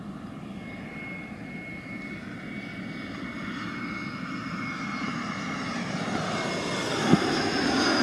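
Jet airliner on final approach, landing gear down, passing low overhead. Its engine noise grows steadily louder to a peak near the end, with a steady high whine at first and a high whine that falls in pitch as it goes over.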